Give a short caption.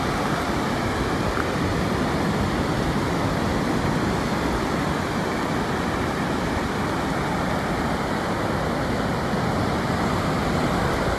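Steady wash of ocean surf breaking on a sandy beach: an even roar with no rises or breaks.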